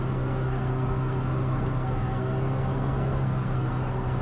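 Ultralight aircraft's piston engine and propeller running steadily on the ground before takeoff, an even hum that holds the same pitch and level throughout.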